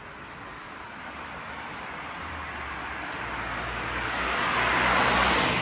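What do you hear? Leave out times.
A car driving past.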